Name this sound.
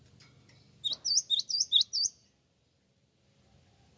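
great tit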